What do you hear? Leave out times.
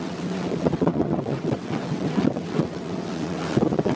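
Wind buffeting the microphone aboard a speeding powerboat, over the rush of churning water from its wake and a steady low engine drone.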